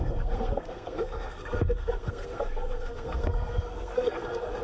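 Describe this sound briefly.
Muffled underwater sound picked up by a submerged camera: low rumbling water movement with a steady hum and scattered knocks.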